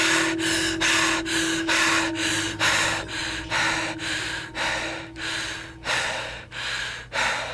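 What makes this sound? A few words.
breathing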